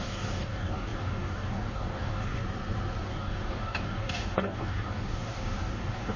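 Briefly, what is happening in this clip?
A steady low mechanical hum under vegetables and tomato sauce cooking in a pan.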